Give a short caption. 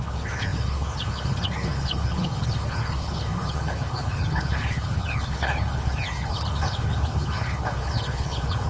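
Domestic chicks peeping.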